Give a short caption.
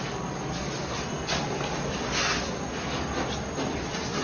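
Plastic sheet flooring handled and pressed into place by hand: scattered rustles and a few sharp clicks and taps, over a steady high-pitched whine.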